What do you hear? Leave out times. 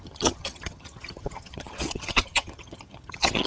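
Close-miked biting, crunching and chewing of food by one person: irregular crisp crunches, some sharp and loud, between softer chewing.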